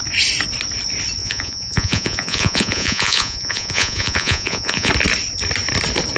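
A domestic cat eating from a bowl of dry kibble mixed with wet food: irregular crunching and chewing, busier from about one and a half seconds in.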